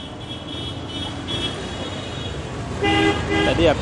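Street traffic with vehicle horns: a high-pitched repeated tooting in the first half, then louder honks in short blasts from about three seconds in, over a steady traffic rumble.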